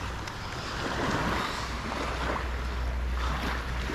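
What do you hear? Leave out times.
Wind buffeting the GoPro's microphone with a steady low rumble, over the wash of small waves in shallow surf.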